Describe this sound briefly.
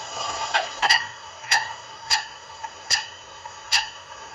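American coot giving a series of short, clipped calls, each dropping slightly in pitch.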